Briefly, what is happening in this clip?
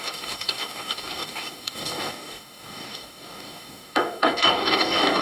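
A wrench working on the gib screws of a cast-iron milling machine knee: faint rapid rubbing and ticking.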